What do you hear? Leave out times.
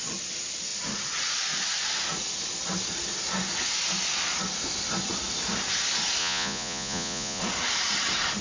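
BR Standard Class 4MT 2-6-4 tank engine No. 80072 starting a train.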